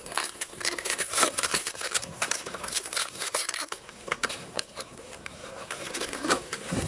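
Plastic blister packaging crinkling and its card backing tearing as it is pulled apart by hand, a dense run of irregular crackles and rustles.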